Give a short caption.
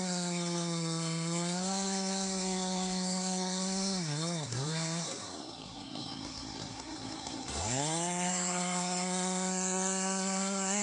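Stihl MS461 two-stroke chainsaw bucking green fir at full throttle, its pitch sagging as the chain loads in the wood.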